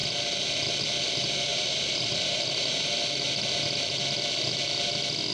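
Seagate ST9145AG laptop hard drive spinning with a steady hiss and whine, its heads seeking in irregular rapid chatter as Windows 95 reads from it while loading the desktop.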